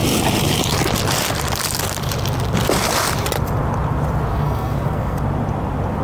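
Plastic poly mailer crinkling and rustling, with a few knocks, as a package is lifted from a car floor and carried out through the open door. Under it is a steady low hum from the parked car's idling engine.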